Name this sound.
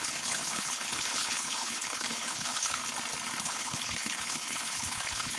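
hose water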